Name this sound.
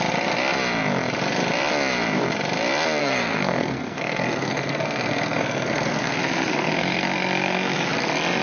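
motorcycle engine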